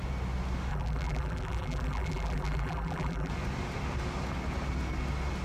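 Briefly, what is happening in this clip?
Steady low rumble of distant road traffic, with a faint high steady tone through most of it.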